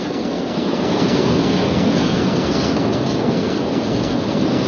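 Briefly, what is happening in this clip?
3ES5K electric locomotive running at speed over a steel bridge: a steady rumble of wheels rolling on the rails, heard from inside the rear cab, dipping briefly a couple of times.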